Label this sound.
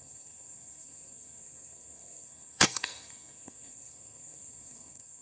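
air rifle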